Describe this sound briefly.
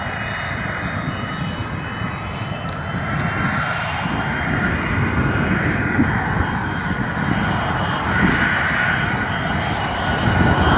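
Pilatus PC-24 business jet taxiing, its two Williams FJ44-4A turbofans whining steadily at low power with several high whine tones over a steady rush.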